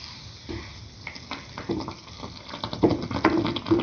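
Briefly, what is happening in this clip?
A batter fritter shallow-frying in hot oil in a pan, with a steady crackling sizzle.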